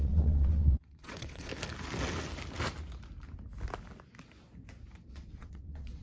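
A low rumble for about a second, then a plastic rice-cake bag crinkling and crackling as it is handled, loudest just after the change and softer crackles after about two and a half seconds in.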